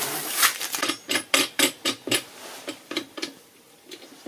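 Plexiglas sheet and steel flat-bar frame being handled and fitted together: a light brushing at first, then a quick run of about ten small knocks and clicks that die away.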